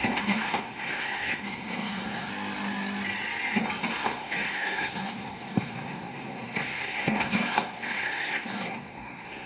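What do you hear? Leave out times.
Automatic cotton wick making machine running.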